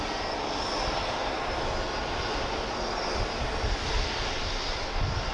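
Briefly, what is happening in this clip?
Airbus (Eurocopter) EC135 P2+ helicopter running on the ground at full rotor speed before lift-off: its twin Pratt & Whitney PW206B turboshafts give a steady high whine over loud rotor noise.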